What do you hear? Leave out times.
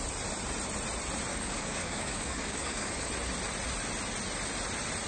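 Water pouring over the lip of a small concrete weir into a channel: a steady rushing with a bright hiss.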